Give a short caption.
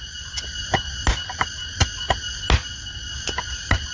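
Firewood being chopped into short lengths with a blade.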